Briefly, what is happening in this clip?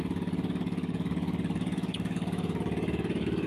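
Outrigger boat's small engine running steadily while the bangka is underway, with a fast, even beat.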